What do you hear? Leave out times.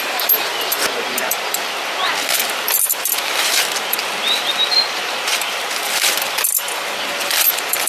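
Irregular sharp clicks and light clinks of metal tongs snipping and gripping stinging nettle tips, with leaves rustling as the sprigs are pulled off and dropped into a plastic bucket.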